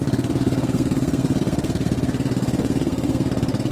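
Engine of a motorized outrigger fishing boat running steadily, an even low engine note with regular firing pulses.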